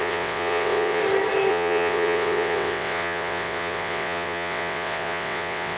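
Model freight train cars rolling past on the layout track, their wheels and couplings making a steady mechanical clatter. The locomotive's horn holds a low note that stops about two and a half seconds in.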